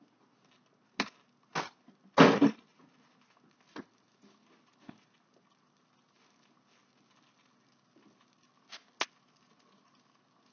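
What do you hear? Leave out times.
Catfish fillet frying in a skillet. A few clicks and knocks of handling.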